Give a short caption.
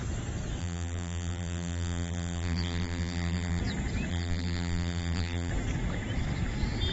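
Open-air rural ambience.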